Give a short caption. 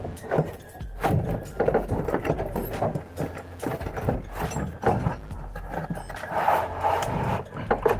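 Handling noise as a cardboard box is opened and a set of steel ring spanners in a plastic holder is slid out: irregular cardboard scrapes and rubs with light knocks.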